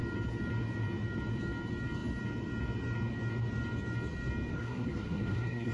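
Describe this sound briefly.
Freight train of tank cars rolling steadily past a grade crossing: a continuous rumble of wheels on rail, with steady high-pitched tones over it.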